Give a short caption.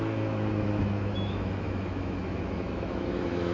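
Kawasaki Z900's inline-four engine and exhaust while riding in traffic, with wind rush on the helmet microphone.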